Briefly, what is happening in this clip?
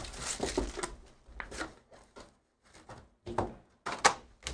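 Hands unwrapping and handling a trading card box: the plastic shrink-wrap crinkles as it is peeled off.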